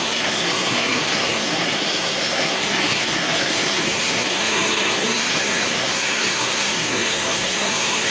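N-scale model freight train rolling along the track: a steady, even hiss of small wheels on rail, with a few faint ticks.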